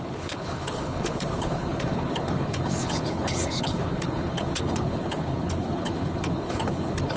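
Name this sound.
turn signal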